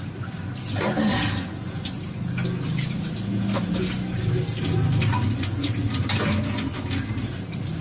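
Kitchen tap running into a stainless-steel sink while things are rinsed, with a few knocks and clinks.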